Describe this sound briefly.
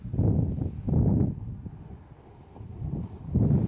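Steady engine and tyre noise heard inside a moving car. After a cut, vehicles drive past outside, the sound swelling and fading as they go by.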